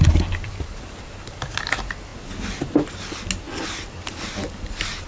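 Grooming brush stroking a cat's fur: soft rustling strokes with a few small scattered clicks, the sharpest about two and a half seconds in.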